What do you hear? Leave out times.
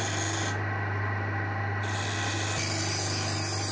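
A half-horsepower electric motor running with a grinding stone on its shaft, humming steadily, while steel knife blades are pressed against the spinning stone. The grinding is a harsh hiss that stops briefly several times between strokes and blades.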